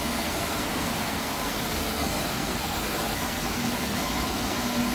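IPC Eagle walk-behind floor scrubber running: a steady, even rushing hum with a faint steady whine.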